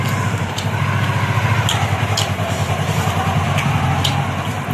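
A steady low engine rumble, with about six sharp short clicks over it from eating by hand: fingers mixing rice and mutton on a plate.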